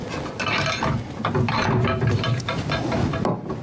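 Adjustable furniture foot being handled and fitted into the underside of a plywood rack: irregular clicking, scraping and rattling, with a sharp knock near the end.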